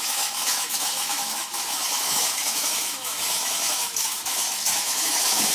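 Toddler's push-along popper car toy clattering and rattling continuously as it is pushed along, cutting off about five and a half seconds in when it stops.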